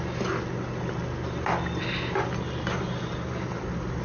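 A slotted spatula stirs a thick, simmering chicken curry in a nonstick pan, over a faint steady sizzle. It knocks lightly against the pan a few times, loudest about one and a half seconds in.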